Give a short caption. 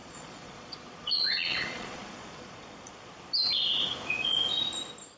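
Narcissus flycatcher singing: two short phrases of clear whistled notes.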